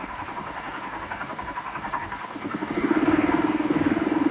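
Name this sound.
tractor engine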